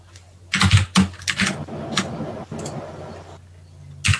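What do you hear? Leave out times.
Typing on a computer keyboard: quick runs of keystrokes in three bursts with short pauses between them.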